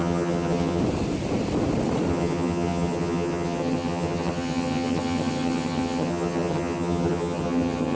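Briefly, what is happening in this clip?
Wind buffeting the microphone over the wash of sea waves: a loud, continuous rush that swells and eases.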